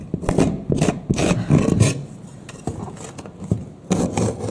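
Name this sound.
drywall knife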